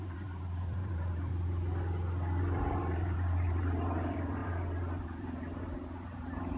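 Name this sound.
engine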